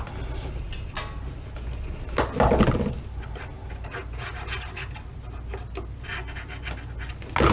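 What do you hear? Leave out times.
Paper and cardstock handled and pressed by hand.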